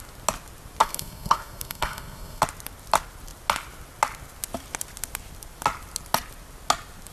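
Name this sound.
hatchet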